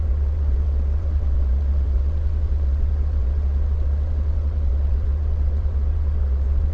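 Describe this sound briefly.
Log truck's diesel engine idling steadily with a deep rumble.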